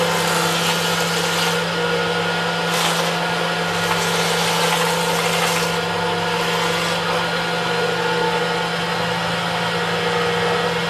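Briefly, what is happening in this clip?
Electric woodworking machine running steadily with a constant hum while a long wooden plank is fed through it on edge. The cutter bites into the wood in several bursts of louder noise.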